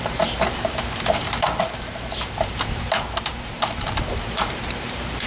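Irregular small clicks and taps of a screwdriver tightening the line-voltage terminal screws on an air-conditioner contactor, with a couple of sharper clicks.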